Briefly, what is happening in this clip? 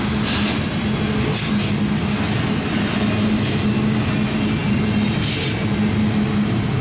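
Double-stack container train's well cars rolling past: steady wheel-on-rail rumble with a hum.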